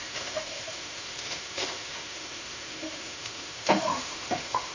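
Sliced onions and garlic sizzling faintly in canola oil in a nonstick pan while a wooden spatula stirs them, with a few light scrapes and knocks; the loudest knock comes about four seconds in.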